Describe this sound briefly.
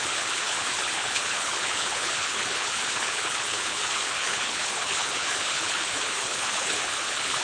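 Small waterfall spilling over rocks into a pool: a steady, even rush of water with no change.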